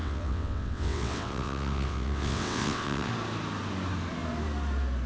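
A motor vehicle's engine running close by, its low hum rising and falling in pitch, with two brief hissing surges in the middle.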